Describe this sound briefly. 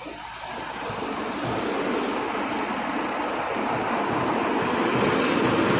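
Car air-conditioning fans running with the engine on.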